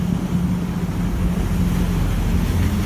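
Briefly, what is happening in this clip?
Khlong Saen Saep canal passenger boat going past, its diesel engine running with a deep, steady drone while its wake churns the water.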